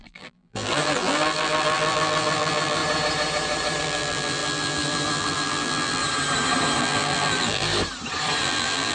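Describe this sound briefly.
Cordless drill spinning a hole saw that cuts into the wall.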